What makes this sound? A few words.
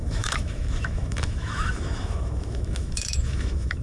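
fishing gear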